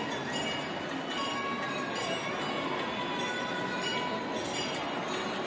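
Continuous loud din in a crowded temple hall: many metal bells ringing in overlapping clear tones at different pitches over the noise of the crowd.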